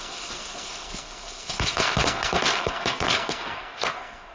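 Two jumping-jack firecrackers ("Frösche") from Weco's Fire Fantasy assortment going off together. A hissing spray of sparks comes first, then from about two seconds in a rapid string of sharp bangs, and two more single bangs near the end.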